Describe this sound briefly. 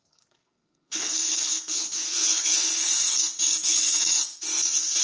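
Compressed air hissing through a rifle barrel's bore to clean it out, with a steady low tone under the hiss. It comes in two loud blasts.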